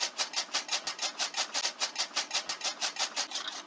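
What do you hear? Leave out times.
Small electric motor driving a homemade miniature chaff cutter by belt and flywheel, running steadily with a rapid, even clatter as its blade chops green stalks.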